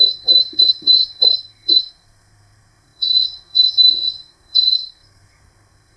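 Instant Vortex air fryer's control panel beeping as its timer dial is turned, one short high beep per click: a quick run of about three beeps a second, a pause about one and a half seconds in, then a few more beeps.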